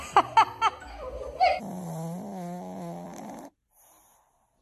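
Three short, sharp squeaky sounds at the start, then a sleeping pug snoring, a wavering pitched snore lasting about two seconds that stops well before the end.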